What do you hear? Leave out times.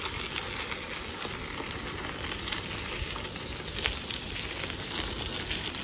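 Bicycle tyres rolling over a gravel path, a steady crackling crunch.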